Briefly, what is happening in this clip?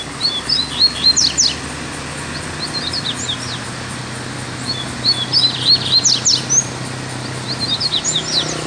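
Double-collared seedeater (coleiro) singing.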